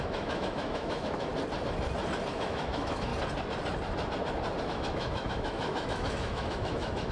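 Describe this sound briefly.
Narrow-gauge K-28 steam train running on the rails.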